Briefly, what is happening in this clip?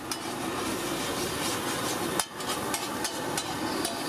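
A metal spatula rapidly clattering and scraping on a large flat iron griddle (tawa) as rice is chopped and tossed. It makes a fast, irregular run of clicks with a few brief pauses.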